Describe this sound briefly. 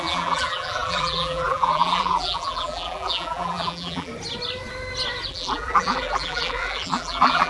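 Farmyard poultry calling: many short overlapping calls from the ducks, geese and chickens, with high chirps throughout.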